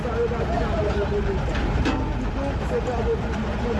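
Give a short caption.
People talking over the steady low running of heavy dump trucks' diesel engines, with a few sharp clicks.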